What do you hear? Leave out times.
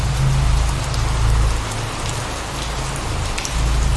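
Steady rain ambience: an even hiss of rainfall with scattered sharp drop ticks over a low, wavering rumble.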